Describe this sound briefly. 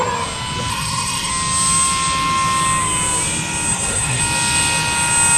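Electric motor and propeller of an FMS PA-18 Super Cub RC plane whining.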